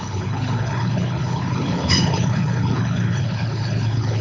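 Diesel railcar engine running steadily with a low hum, growing louder in the first second as it comes under power. A single sharp clank with a short high ring about two seconds in.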